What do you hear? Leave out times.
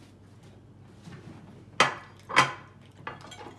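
Cutlery and serving utensils clinking and scraping against plates and serving dishes in scattered, irregular knocks.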